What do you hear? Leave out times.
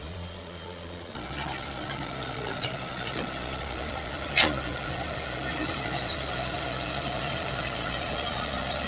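Caterpillar D6D bulldozer's diesel engine running steadily as the crawler pushes wet clay with its blade.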